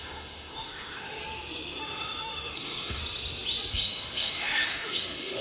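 Birds in an aviary chirping and trilling, faint. Rapid high trills begin about half a second in, followed by a run of short, quick falling chirps.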